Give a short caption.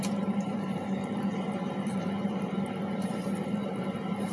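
Marinated chicken cutlets sizzling steadily in hot oil in a frying pan, with a few faint light clicks.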